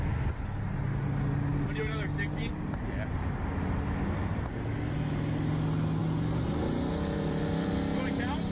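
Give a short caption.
A 2022 Dodge Challenger SRT Hellcat's supercharged 6.2-litre HEMI V8 heard from inside the cabin, pulling hard under full throttle.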